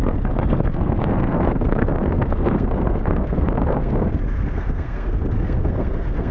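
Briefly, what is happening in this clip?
Wind buffeting the microphone in a moving vehicle, over the vehicle's engine and road noise, loud and steady.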